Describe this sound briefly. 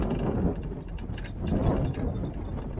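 Open military Jeep driving on a rough forest road: its engine and road noise run steadily, while the body and fittings rattle and knock over the bumps.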